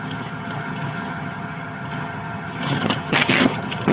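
A steady electrical hum, then a quick cluster of three or four sharp knocks about three seconds in.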